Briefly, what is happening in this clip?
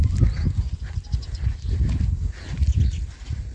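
Wind buffeting the microphone in an uneven low rumble, with footsteps crunching on a stony dirt road as people walk.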